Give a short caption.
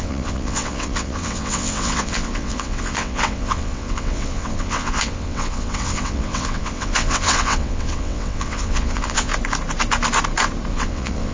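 Skewb-type twisty puzzle being turned by hand: faint, irregular clicks and light scraping as its pieces slide and snap past each other during a series of turns.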